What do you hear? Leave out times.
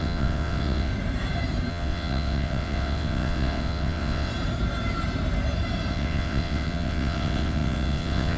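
Loaded BNSF covered hopper cars of a grain train rolling steadily past: a continuous loud rumble of wheels on rail, with a few faint steady high tones over it.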